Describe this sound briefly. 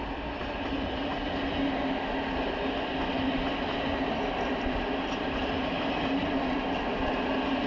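Train running: a steady rumble with a low hum, growing somewhat louder through the first part before holding level.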